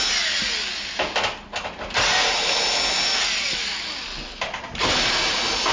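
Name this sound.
drill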